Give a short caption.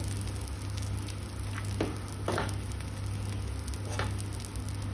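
Dosa batter sizzling on a hot tawa over a medium flame as its first side cooks, with a few sharp pops and ticks.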